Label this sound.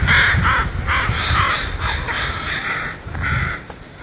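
crow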